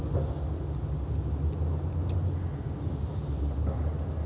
Beselich Niedertiefenbach, Ton - forest ambience /w distant sounds of work
Saturday early afternoon at the pond, distant sounds of work and maybe traffic
(Sony PCM D50, Primo EM172)